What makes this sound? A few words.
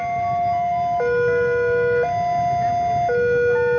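level crossing alarm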